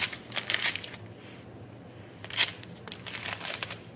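Paper instant-oatmeal packet being handled and torn open: quick crackly rustling in the first second, a single sharp crackle about two and a half seconds in, and more rustling near the end.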